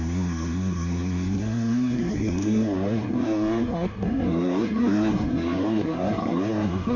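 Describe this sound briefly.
Enduro dirt bike engine ridden hard, its pitch rising and falling over and over as the throttle is opened and closed and the gears shift.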